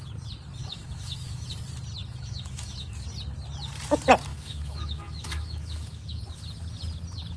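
A rooster gives one short, sharp call about halfway through, followed by faint soft clucking. Underneath runs a steady low hum, with small birds chirping throughout.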